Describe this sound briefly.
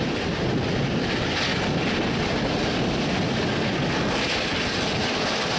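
LNER A4 Pacific 4464 Bittern, a three-cylinder steam locomotive, working hard as it accelerates a train past.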